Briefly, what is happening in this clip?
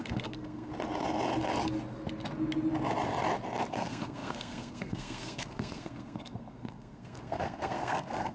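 Taped cardboard shipping box being handled and torn open by hand: irregular scraping, crinkling and tearing of cardboard and tape.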